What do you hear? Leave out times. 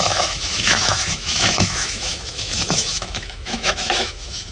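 Dried baking soda chunks being crushed and crumbled between fingers: a steady run of crisp, glassy crunches and crackles, with fragments and fine powder sifting down onto the pile.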